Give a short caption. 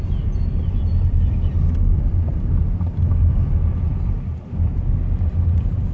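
Car driving along an unpaved gravel road.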